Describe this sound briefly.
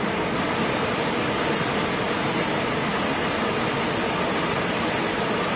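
Steady, unbroken rush of falling water from a waterfall.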